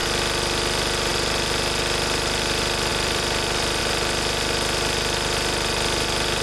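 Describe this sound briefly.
1994 Lister Petter AD1 single-cylinder air-cooled diesel engine running steadily at its governed 3000 rpm, driving a 5 kVA generator. The note stays even throughout.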